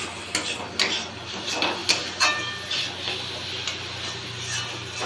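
Flat metal spatula scraping and knocking against an aluminium kadhai while stirring a thick fried masala paste: irregular clicks and scrapes, over a steady low hum.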